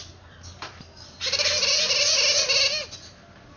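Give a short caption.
Blue-headed parrot chicks, about a month old, giving harsh, rapidly pulsed begging calls.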